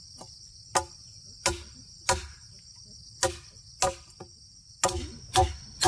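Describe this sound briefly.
A steady high-pitched insect drone of cicadas or crickets runs throughout.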